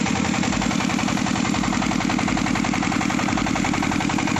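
Horizontal single-cylinder diesel engine running steadily with a rapid, even chugging, driving a generator head to make power.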